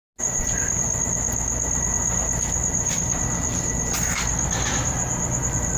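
Crickets chirping: a steady, high, rapidly pulsing trill that starts just after a moment of silence, with a couple of faint clicks about four seconds in.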